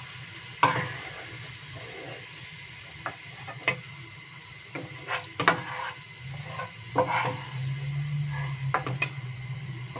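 Wooden spatula scraping and tapping against a wok in irregular knocks as frying shallots are scooped out of hot oil, with light sizzling. A low hum runs underneath and swells from about two-thirds of the way in.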